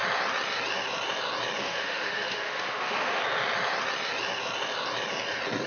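Kitchen blowtorch flame hissing steadily as it browns meringue peaks, cutting off about five and a half seconds in.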